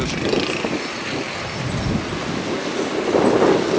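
Outdoor background noise with wind on the microphone and faint, indistinct voices that grow a little louder toward the end.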